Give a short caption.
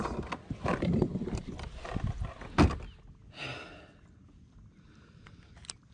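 Fishing gear being handled in a plastic kayak.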